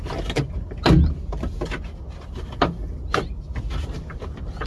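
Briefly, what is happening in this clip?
Plastic interior trim of a Chevy Cobalt SS being worked loose by hand.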